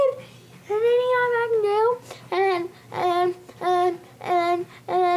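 A boy singing: a loud held note, a long note that wavers in pitch, then six short repeated notes on one lower pitch, evenly spaced.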